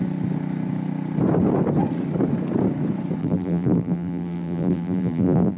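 Honda HS80 snowblower engine running steadily. From about a second in, it turns louder and uneven as the machine bites into hard-packed plowed snow and throws it.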